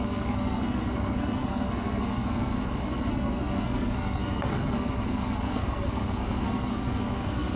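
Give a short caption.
Truck crane's engine running at a steady drone, with three short sharp knocks.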